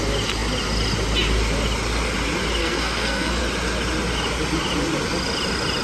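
An insect chirps in short high pulses, repeated several times a second, over a steady low rumble.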